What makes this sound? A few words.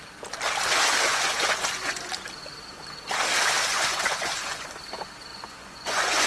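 swimming splash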